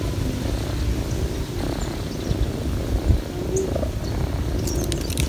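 Cats purring in a low, steady rumble while the kittens nurse at their mother. A short run of faint clicks about four and a half seconds in.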